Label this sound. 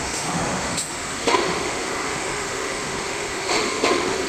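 butt fusion machine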